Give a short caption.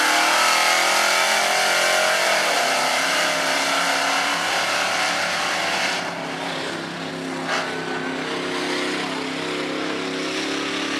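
Mud truck engines running hard as a school bus mud truck and a pickup drag-race down a dirt track.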